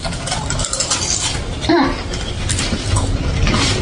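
People crunching and chewing crisp seaweed chips, a dense run of small cracking crunches, with one short voice sound about two seconds in.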